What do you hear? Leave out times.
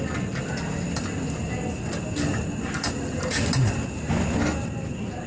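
Scattered light clicks and knocks of hands working on an air-conditioner outdoor unit, handling its sheet-metal casing and connecting the compressor wiring.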